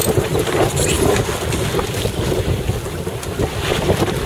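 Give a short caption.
Wind buffeting the microphone on a heeled sailing yacht under way, over the wash of water along the hull, with scattered small clicks and knocks.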